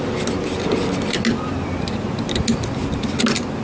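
Three sharp metallic clicks, spaced about a second apart, as fingers work the metal hose clamp on a 12-volt oil extractor pump's outlet hose, over a low steady hum.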